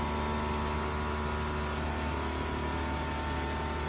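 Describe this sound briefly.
CMS CNC glass work centre running, its spindle motor humming steadily with several fixed tones over a hiss.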